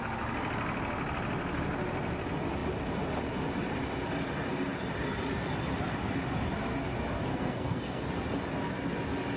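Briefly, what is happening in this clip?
Heritage steam-hauled passenger carriages rolling slowly past at close range: a steady rumble of steel wheels on the rails.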